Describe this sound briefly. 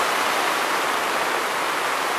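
Muddy floodwater rushing fast down a path in a torrent, a steady, even rushing noise.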